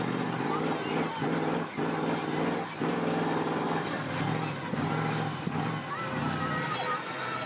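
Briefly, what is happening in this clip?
Monster truck engine heard from inside the cab, revving up and falling back again and again as the truck drives and turns.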